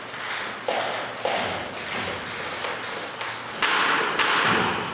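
Table tennis rally: a celluloid ball clicking in quick succession off paddles and the table. About three and a half seconds in, a louder rushing noise rises over the clicks for more than a second.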